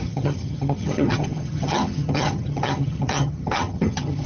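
Steel spatula scraping and stirring a thick chickpea-flour and sugar-syrup paste around a dark pan in repeated, irregular strokes, roughly two a second, over a low steady hum. The mixture is thickening and starting to come together into one mass, ready to set as barfi.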